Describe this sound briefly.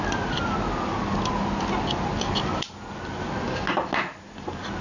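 A siren wailing.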